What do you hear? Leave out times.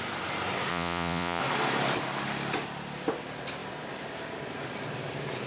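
Busy street-market noise led by a motor vehicle engine running close by.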